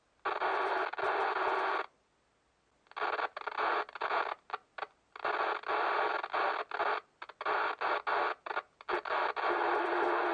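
Sunker Elite Three CB radio's loudspeaker hissing with receiver static that cuts in and out in abrupt, choppy bursts as its automatic squelch opens and closes. Near the end the squelch stays open and the hiss runs on steadily, with a low steady tone beneath it.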